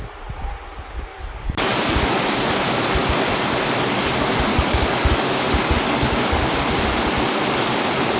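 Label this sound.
stream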